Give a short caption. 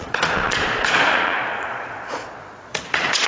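Wheels rolling across a skatepark ramp in two passes, each opening with a sharp knock and fading away.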